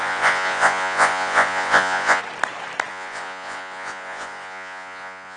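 Audience applauding, with one person's close, evenly paced hand claps, about three a second, standing out over it. The claps stop about three-quarters of the way through, and the applause fades away and cuts off just before the end.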